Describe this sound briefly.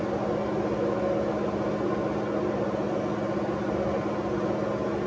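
Steady machine hum with a few held low tones over an even rushing noise, like a ventilation or air-handling fan running without change.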